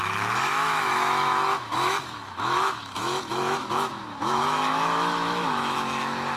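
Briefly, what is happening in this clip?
Big engines of lifted mud trucks revving hard at full throttle, the pitch climbing and dropping over and over as each truck launches and lands.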